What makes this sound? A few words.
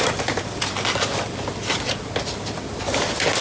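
plastic bag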